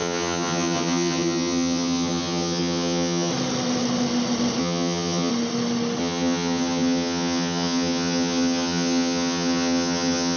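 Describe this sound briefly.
Twin Garrett TPE331 turboprop engines of a Mitsubishi MU-2 running steadily, heard from inside the cockpit while the aircraft rolls on the ground after landing.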